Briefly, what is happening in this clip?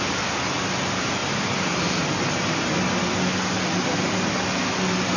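Steady room noise: the even hiss and low hum of a running fan.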